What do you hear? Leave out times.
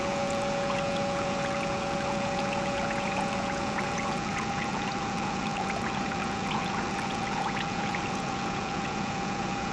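Small electric water pump running, with a steady whine over water pouring and splashing from its hose.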